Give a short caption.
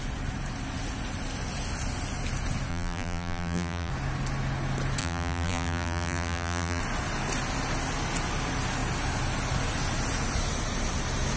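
A heavy diesel truck engine idling with a steady low hum under a constant even hiss.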